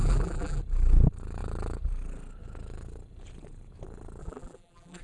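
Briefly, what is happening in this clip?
Calico cat purring steadily right at the microphone, a continuous low rumble.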